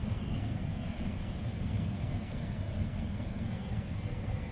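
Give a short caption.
Steady rush of a small waterfall spilling into a river pool, with the running water of the river.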